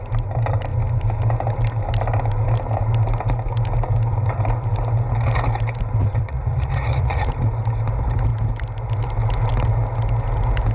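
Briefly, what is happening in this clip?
Bicycle riding over wet pavement, heard from a handlebar-mounted camera: a steady low rumble of road vibration and wind.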